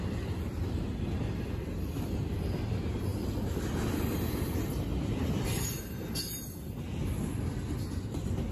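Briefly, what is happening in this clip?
CSX intermodal freight train's container and trailer cars rolling past close by: a steady, loud rumble of steel wheels on rail.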